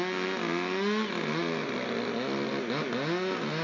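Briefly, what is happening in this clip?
Forestry machine engines running.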